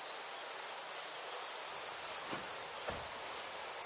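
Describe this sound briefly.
Crickets trilling in one steady, unbroken high-pitched drone.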